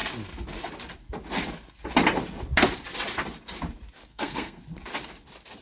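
Irregular knocking, creaking and rustling of bamboo: people stepping on a slatted bamboo floor and a bamboo door panel being moved in its doorway.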